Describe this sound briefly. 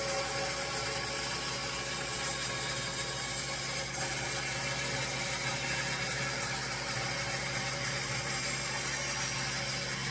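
Laguna 1412 bandsaw with a 3/4-inch Resaw King blade resawing a hardwood board, a steady sawing noise over the saw motor and the dust collector.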